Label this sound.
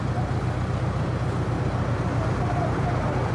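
vehicle engine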